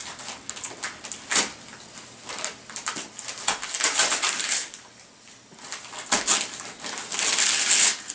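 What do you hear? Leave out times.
Christmas wrapping paper crinkling and tearing in irregular bursts with short pauses, as a black Labrador retriever rips it off a present with her teeth and paws.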